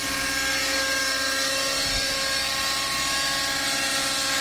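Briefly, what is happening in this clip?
Align T-Rex 600 Nitro RC helicopter's two-stroke glow engine running at flight revs with the rotor spinning. Its pitch shifts up and down as the helicopter manoeuvres.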